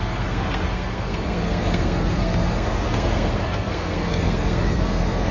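Steady low rumble of idling tour coaches and road traffic.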